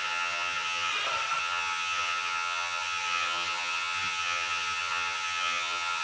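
Homemade Raspberry Pi robot vacuum cleaner running, its motors whirring steadily as it drives across a tile floor. The whir holds a steady high whine with no change in pitch.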